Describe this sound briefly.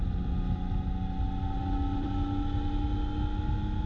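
Motorcycle engine under way, heard from a camera mounted on the bike, with heavy wind rumble on the microphone.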